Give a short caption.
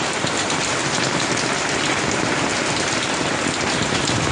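Heavy rain falling on garden plants, grass and stone paving.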